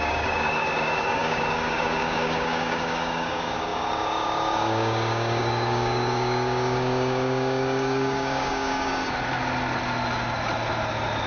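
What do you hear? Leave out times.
Triumph Tiger 800XC's three-cylinder engine running on the road. Its note climbs and falls with the throttle and shifts in steps a few times as the gears change.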